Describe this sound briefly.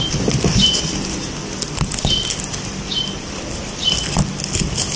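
Crochet handling noise: a hook working single crochet stitches in t-shirt yarn, with faint rustling and many small, irregular clicks and ticks.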